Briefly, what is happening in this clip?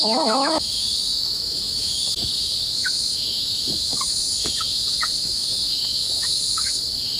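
Steady high-pitched drone of an insect chorus, with a few short chicken clucks scattered through it.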